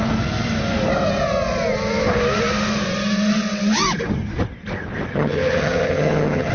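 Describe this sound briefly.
Nazgul Evoque 5-inch FPV quadcopter's brushless motors and propellers whining in flight, heard from the onboard camera, the pitch rising and falling with throttle.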